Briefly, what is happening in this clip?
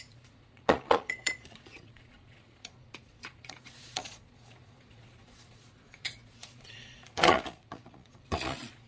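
An electric immersion (stick) blender runs steadily in a tall plastic cup of runny egg-and-oil mayonnaise mix.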